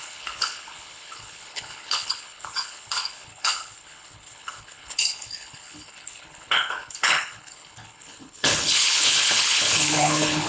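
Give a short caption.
Curry and turmeric paste sizzling in hot oil in a wok, while a wooden spatula scrapes and knocks against the pan as the shallots and dried anchovies are stirred. Sharp scrapes and knocks come first.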